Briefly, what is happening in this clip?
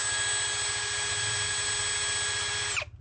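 Ridgid R86115 18V brushless cordless hammer drill running with no load, a steady motor whine.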